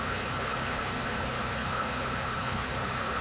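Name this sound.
angle grinder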